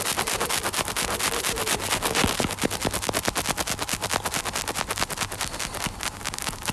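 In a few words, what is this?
stylus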